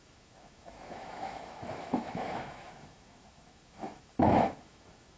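Cardboard box scraping and rustling as it is pulled across a wooden tabletop, then one loud thump about four and a half seconds in as the emptied box is set down.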